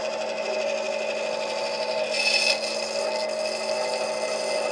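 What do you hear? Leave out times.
Bandsaw running with a steady motor hum while its blade cuts through a round log, the sawing noise rising and falling as the wood is fed.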